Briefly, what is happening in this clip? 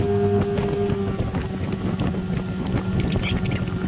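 Suzuki 15 hp long-shaft outboard motor running under power at speed, with water rushing and splashing past the hull.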